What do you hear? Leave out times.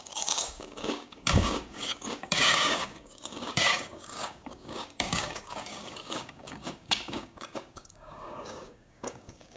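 Close-up eating sounds: crunchy bites of a crisp cracker and chewing of instant noodles.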